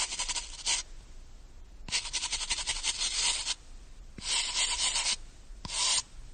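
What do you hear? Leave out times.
Teeth being brushed with a toothbrush: stretches of scrubbing broken by short pauses, with runs of quick short strokes in places.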